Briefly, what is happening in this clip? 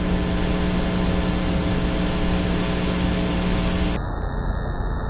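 Steady electrical hum with hiss on the recording, not any bird sound.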